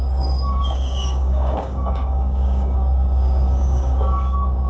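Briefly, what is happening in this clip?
Steel wheels of a freight car rolling on the rail close up: a steady low rumble with thin high squeals from the wheels coming and going.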